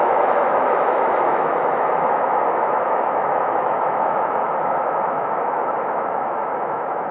Passing train approching the valley, near Děčín, Czech Republic - landscape shaping sound
the recording was made on 12th of may (2012) in the evening hours, simply with a Zoom H4n. the place is located hillside over the labe/elbe river. trains passing the valley near Decin can be heard several minutes in advance, depending on the circumstances even up to almost 10 minutes (especially trains coming from the north direction). If you listen intently you can hear the certain filtering of the different meanders of the labe/elbe since the railway leads exactly along the river through the mountains. included other sounds: people talking nearby, dog (grisha) barking, no birds singing but airplane passing, ...
Unfortunately I can't contribute a longer recording due to the bad wind protection I had at my disposal that day.
24 June, ~15:00